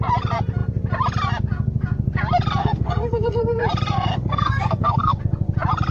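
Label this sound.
turkey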